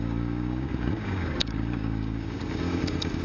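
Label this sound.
motorcycle engine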